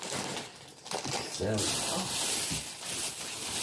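Thin plastic grocery bags crinkling and rustling as items are handled in them, louder and fuller through the second half.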